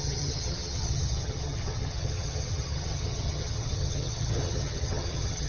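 Steady outdoor background noise: a low, fluttering rumble under an even high hiss, with no distinct event.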